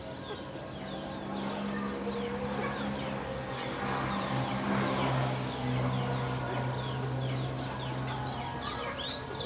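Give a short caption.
Night insect chorus.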